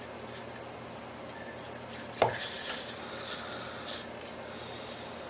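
Handling noise of a surveillance camera and its mounting junction box: a sharp knock about two seconds in, then a few light clicks and rubs, over a faint steady hum.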